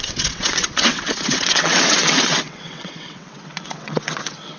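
Plastic Ziploc bags full of fish crinkling and rustling as they are handled and lifted out of a plastic cooler, dense for about two and a half seconds, then a few scattered clicks and knocks.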